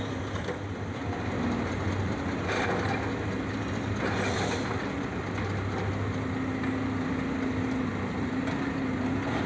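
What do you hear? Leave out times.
Heavy diesel engines of a log-loading excavator and logging trucks running steadily.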